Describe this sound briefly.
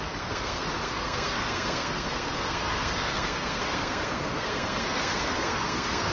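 Ocean surf breaking and washing close around a wading angler, a steady loud rush of water.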